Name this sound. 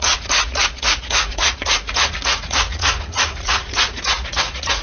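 spray bottle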